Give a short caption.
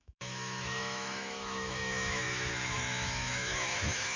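Handheld angle grinder with a sanding disc running against wood: a steady motor tone with a rough grinding hiss over it, in three runs.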